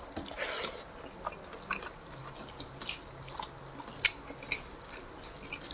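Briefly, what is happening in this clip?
Eating by hand: fingers working rice and curry on steel plates, with chewing and a scatter of small, wet clicks and smacks at irregular intervals.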